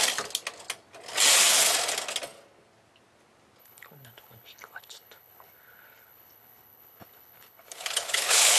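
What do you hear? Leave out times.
Brother KH970 knitting machine's lace carriage pushed back and forth along the metal needle bed to transfer stitches for a lace pattern.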